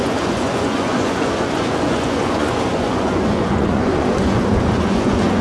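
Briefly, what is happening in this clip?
Motor yachts running past under power: a steady engine drone over the rush of wake and water.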